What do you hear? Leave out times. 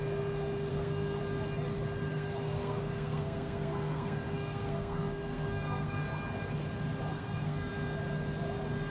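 Laser cutting machine running as it cuts fabric, a steady hum at an unchanging pitch, with faint voices in the background.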